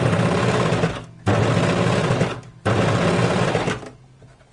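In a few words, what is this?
sewing machine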